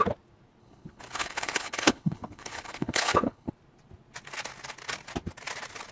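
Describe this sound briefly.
GAN 356 XS 3x3 speedcube being turned very fast.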